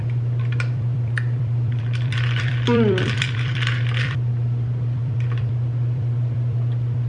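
A straw clinking and rattling against a drinking glass as an iced drink is sipped and stirred: a few single clinks, then a denser stretch of rattling about two and a half seconds in that lasts nearly two seconds. A short falling hum of voice sits inside the rattling, under a steady low hum.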